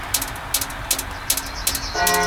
St.Lubentius, Dietkirchen - drain, drops, cars, bells
this remarkable and very old church, St.Lubentius, sits on a huge rock over the river Lahn. drops in a drain after a short rain, a few church bells, distant cars, unfortunately.
(Sony PCM D50, DPA4060)